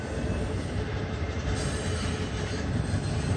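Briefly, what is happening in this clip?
Freight train's double-stack container well cars rolling past a grade crossing: a steady, loud rumble of steel wheels on rail.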